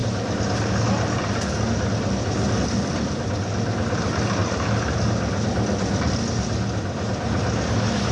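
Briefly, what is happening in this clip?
Engine-driven drum concrete mixer running steadily while mixing concrete.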